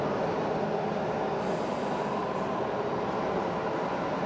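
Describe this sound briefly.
Steady, even background din of a busy exhibition hall, with no single sound standing out.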